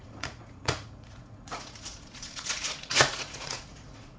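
Hockey trading cards being handled and sorted by hand: a soft crinkling rustle with a few light clicks, the loudest about three seconds in.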